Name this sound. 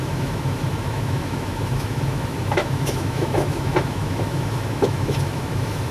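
room hum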